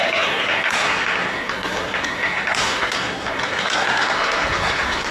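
Badminton rally: a few sharp racket strikes on the shuttlecock, the loudest about two and a half seconds in, over steady clapping from the stands.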